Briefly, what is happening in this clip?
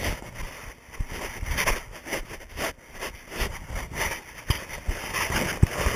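Handling noise from a covered action camera: irregular rubbing, scraping and knocking against the housing and microphone, with many small clicks.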